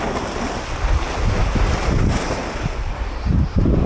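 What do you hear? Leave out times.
Waves washing against rock breakwater boulders.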